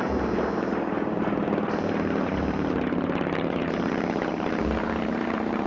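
Nakajima Sakae 31 radial aircraft engine of a Japanese Zero running steadily, with a fast, even pulsing beat.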